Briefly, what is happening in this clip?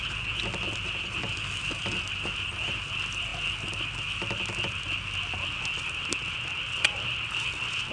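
A steady, high, continuous chorus of calling frogs, with a few short light clicks over it.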